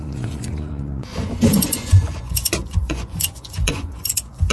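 Ratchet wrench clicking in quick, uneven bursts as it is worked back and forth on a plug of a Mercedes W124's rear differential, after a low steady hum in the first second or so.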